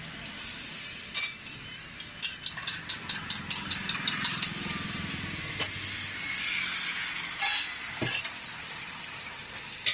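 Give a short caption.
Metal cooking utensils clinking and knocking against scallion-pancake frying pans.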